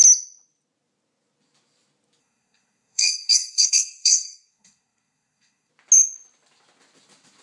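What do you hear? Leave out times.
Peach-faced lovebird giving short, shrill, high-pitched chirps, some single and some in quick runs of three to six.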